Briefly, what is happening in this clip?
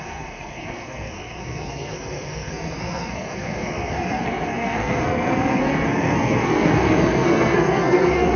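Saitama Railway 2000-series electric train pulling out of the station.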